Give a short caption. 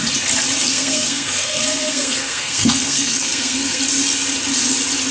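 Bathroom sink tap running steadily into the basin while an alum block is wetted under it.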